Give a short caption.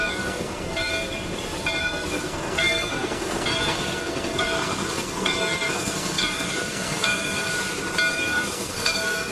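A steam train rolling slowly past, with its locomotive bell ringing over and over in a steady rhythm above the low rumble of the wheels.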